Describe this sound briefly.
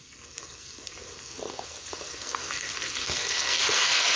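Sliced jiló (scarlet eggplant) tipped from a bowl into a pan of hot pork lard with browned ground meat.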